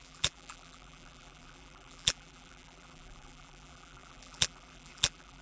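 Four sharp computer mouse clicks at uneven spacing, the last two close together, over faint room tone.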